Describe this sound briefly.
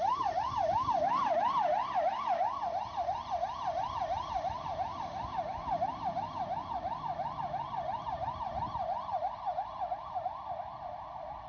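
Siren of an Iveco 160E28 / Magirus aerial ladder fire truck on an emergency call-out.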